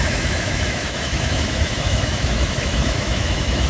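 Steady outdoor background noise: a low rumble under an even hiss, with no distinct events.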